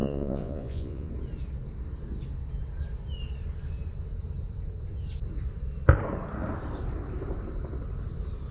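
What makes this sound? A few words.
duck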